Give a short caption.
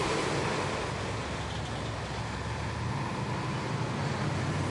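Inside a 2011 NABI 416.15 (40-SFW) transit bus, its Cummins ISL9 diesel engine and ZF Ecolife six-speed automatic transmission running, a steady low engine drone with road noise.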